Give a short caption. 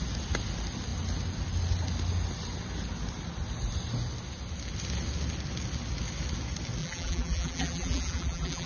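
Marinated chicken sizzling over high heat on a charcoal grill: a steady hiss with a few sharp crackles and pops.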